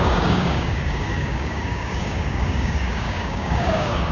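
Amtrak Acela trainset passing at speed close by: a loud rush of wheels on rail and air that peaks as the train arrives and stays loud while the cars go by. A short falling whine sounds near the end.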